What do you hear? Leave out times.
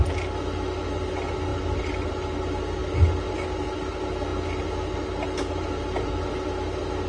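Cooling fan of a modified Power Mac G4 Cube running steadily close to the microphone: an even hum with several steady tones. A few faint clicks and two soft low thumps sound over it.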